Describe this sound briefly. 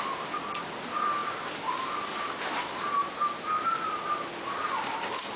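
A person whistling a slow, wavering tune softly.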